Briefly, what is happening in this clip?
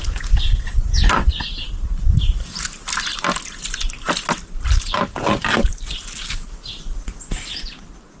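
Dishes being washed by hand: water poured and splashed over plates, with scrubbing and irregular clinks and knocks of plates and spoons.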